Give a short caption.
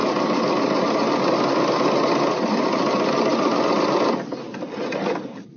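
BERNINA sewing machine stitching at speed while sewing piping onto fabric, running in spurts.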